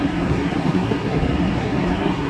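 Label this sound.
plastic packaging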